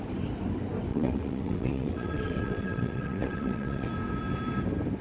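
Mandovi Express passenger coaches rolling slowly past along the platform with a steady low rumble as the train comes in. About one and a half seconds in, a steady two-note squeal from the train's running gear starts; it lasts nearly three seconds, then stops.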